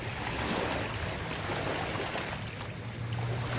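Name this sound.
waves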